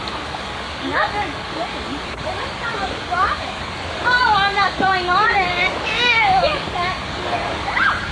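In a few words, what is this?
child voice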